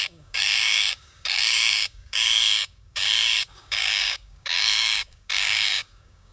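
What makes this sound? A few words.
parakeet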